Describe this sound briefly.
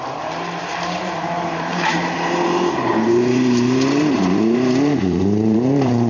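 Rally cars racing on a gravel stage, engines revving hard with the pitch repeatedly climbing and dropping through gear changes.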